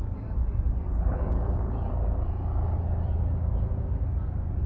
Berlin Bürknerstr., backyard window - Mayday sounds in the yard
sounds of mayday 2015 heard in my backyard
(Sony PCM D50, Primo EM172)